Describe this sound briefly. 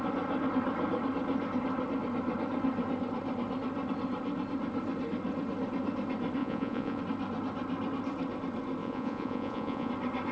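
Steam locomotive working a train on the main line.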